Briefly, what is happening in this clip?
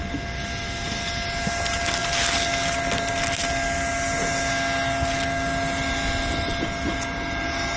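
A steady electric hum holding a few fixed tones, with light rustling and taps as a hand presses and smooths self-adhesive SBS membrane.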